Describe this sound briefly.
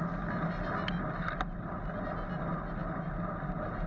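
Steady wind and road noise on a bike-mounted camera's microphone as the bike pulls away from a stop and rides along in traffic.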